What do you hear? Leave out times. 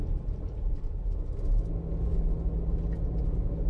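Neoplan Tourliner coach under way, heard from inside the passenger cabin: a steady low rumble of the rear diesel engine and road noise, with engine tones that shift in pitch now and then.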